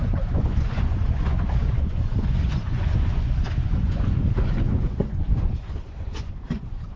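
Wind buffeting the microphone over the rush of water along the hull of an outrigger fishing boat under way, a steady low rumble; a couple of short knocks near the end.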